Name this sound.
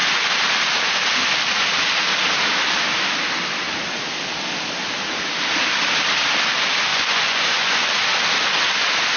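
waterfall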